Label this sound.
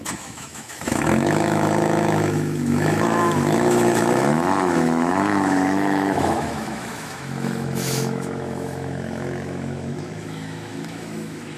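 car engine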